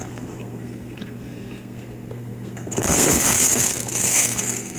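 Paper sandwich wrapper rustling and crinkling for a second or so, starting about three seconds in, as a sub is handled on it. Before that only a faint steady room hum.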